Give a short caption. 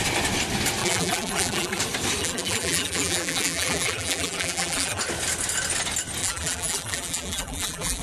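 Tractor-drawn stone picker at work: stones and soil clatter and rattle on its shaking steel sieve over the steady running of the New Holland tractor's engine.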